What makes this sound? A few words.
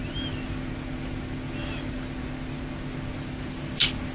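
stamp block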